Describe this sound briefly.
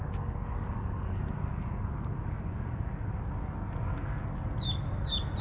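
Steady low rumble of vehicle noise.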